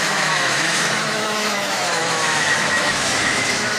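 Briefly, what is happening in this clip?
Several racing go-kart engines at high revs, their pitch rising and falling as the karts lap the track.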